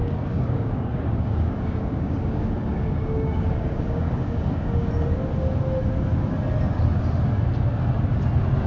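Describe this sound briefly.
City street traffic: a large vehicle's engine running with a steady low rumble and a wavering hum.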